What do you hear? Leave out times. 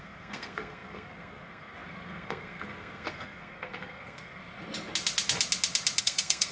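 Cooking utensils knocking now and then against a stainless steel pot of cream stew during stirring.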